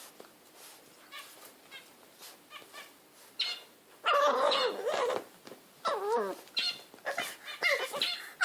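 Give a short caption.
English bulldog puppy barking and growling in short, irregular bursts while biting and wrestling with its dog bed.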